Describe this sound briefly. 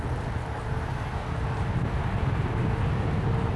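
Moving vehicle's steady low rumble, with faint whining tones that slowly drift down in pitch.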